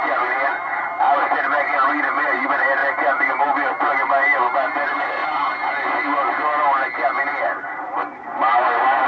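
Other stations' voices coming in over a President HR2510 radio and heard through its speaker: thin, narrow-band radio speech that goes on almost without pause, with a short break about seven and a half seconds in.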